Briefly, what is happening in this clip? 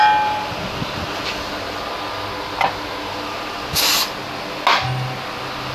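Sharp metallic clinks of hand tools and parts set down on a metal scooter lift and drain bowl: three strikes, the first and last ringing on briefly.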